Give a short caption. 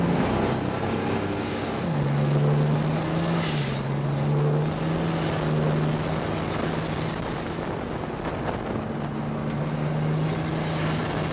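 GMC Syclone's turbocharged 4.3-litre V6 heard from inside the cab at racing pace. The engine note rises and falls through corners and gear changes, with a few brief hisses.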